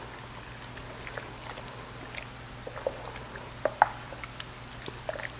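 Wooden spoon stirring a thick, wet ground beef and tomato mixture in a slow cooker crock: soft squelches with scattered light clicks of the spoon against the pot, and two sharper knocks a little after three and a half seconds in.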